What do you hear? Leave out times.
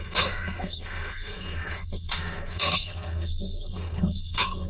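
A hand mixing masala-coated fish in a stainless steel bowl, with three sharp clinks against the steel bowl.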